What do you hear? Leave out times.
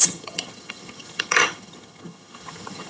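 A glass beer bottle being opened.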